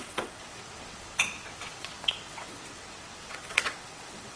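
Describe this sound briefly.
Irregular clicks, ticks and light knocks of a Toshiba R500 notebook being taken apart by hand, its thin magnesium case parts and components tapping against each other.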